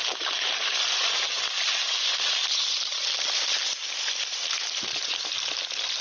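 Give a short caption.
Fish frying in hot mustard oil in an aluminium wok.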